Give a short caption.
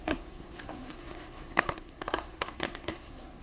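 Crinkling and tapping from hands handling something close to the microphone: scattered sharp clicks.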